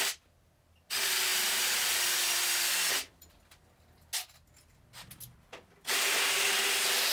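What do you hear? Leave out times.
Cordless drill with a 1/4-inch bit drilling holes through a sheet metal panel.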